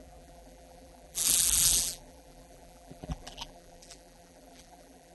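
Dogfish Head 60 Minute IPA being opened: a short hiss of carbonation escaping lasts just under a second, about a second in. A few light clicks follow.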